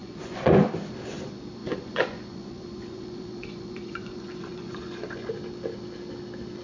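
A sharp knock about half a second in and two lighter clicks, then green juice poured from a juicer's jug into a glass mason jar, a faint pouring and trickling into the glass with a few light ticks.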